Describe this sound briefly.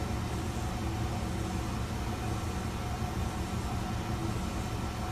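Diesel railcar heard from inside, its engine running with a steady low rumble and a constant hum that keeps the same pitch throughout.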